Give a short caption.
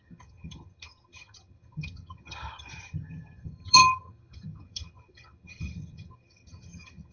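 Close-miked eating: wet chewing and small smacking clicks of a mouth working through miswa noodle soup, sardines and rice.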